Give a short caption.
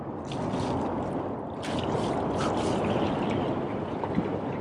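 Small waves washing against the rocks of a jetty: a steady wash of water.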